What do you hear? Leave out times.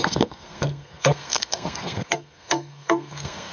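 Steel chisel working a tenon cut into a log end: a string of sharp knocks and scrapes on the wood.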